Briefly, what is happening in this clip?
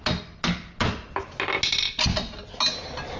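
Hammer tapping the rusted-in steel U-bolts out of a Morris Minor's rear leaf-spring mounts: two strikes.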